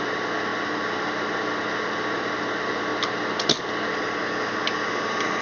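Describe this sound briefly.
Desoldering FETs from an ebike controller board: a steady electric hum with a fixed tone runs throughout.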